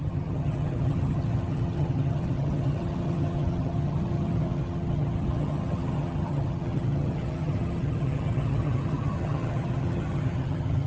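Steady low rumble of a road vehicle running, with a constant low hum underneath; it cuts off abruptly near the end.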